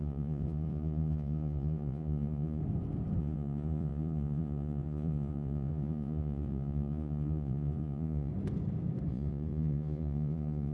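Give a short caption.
Airbus A320's IAE V2500 turbofan engines at takeoff thrust, heard from inside the cabin.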